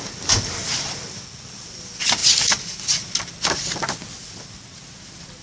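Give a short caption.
Hands handling a plastic CD jewel case and its paper booklet: scattered clicks and light rustles.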